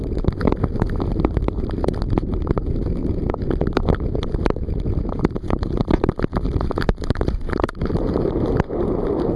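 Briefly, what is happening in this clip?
A van driving fast in pouring rain, with the microphone out of the side window: wind buffeting and raindrops ticking against it over the engine and tyres on the wet road.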